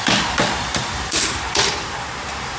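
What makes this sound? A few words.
train wheels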